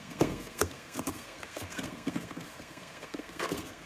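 A cardboard shoebox being handled and turned in the hands: a string of irregular light knocks and taps of fingers and box edges on cardboard, the loudest about half a second in.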